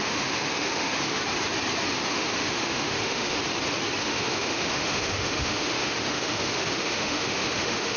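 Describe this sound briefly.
Water rushing steadily through a dam's open spillway gate and pouring onto the rocky riverbed below.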